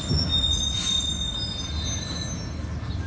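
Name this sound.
garbage truck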